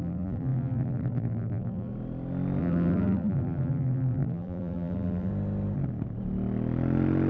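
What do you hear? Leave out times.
KTM 790 Duke's parallel-twin engine on the move, its revs climbing in several hard pulls and falling away in between.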